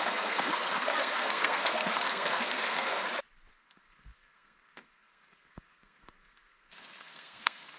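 Shallow forest creek rushing over stones, a steady rush that stops abruptly about three seconds in. Then it is nearly quiet with a few soft knocks, and after that a faint steady outdoor hiss with scattered clicks.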